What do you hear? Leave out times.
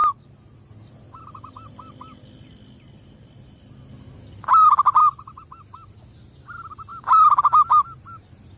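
Zebra dove (merbok) cooing.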